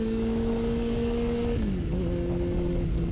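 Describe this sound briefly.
Motorcycle engine running at road speed.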